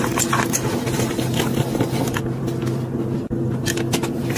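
Hand-cranked rotary drum cheese grater shredding a block of cheese: faint, irregular scraping and clicking as the drum is turned.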